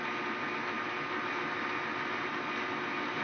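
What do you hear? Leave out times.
Grizzly G0824 gear-head metal lathe running with its spindle at 460 RPM: a steady hum from the headstock gearing and motor.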